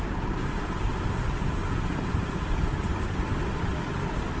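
Steady low rumble with an even hiss: background noise from an open microphone on a video call.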